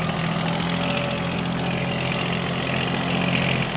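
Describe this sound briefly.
Yanmar AF-16 compact tractor's diesel engine running steadily under load while pulling a two-disc reversible plough through dry soil.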